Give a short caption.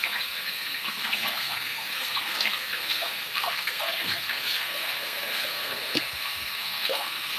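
Bathroom sink tap running steadily into the basin.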